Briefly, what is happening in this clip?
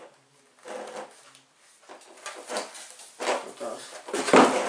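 Plastic parts of a cordless stick vacuum cleaner being handled, pulled apart and clicked together.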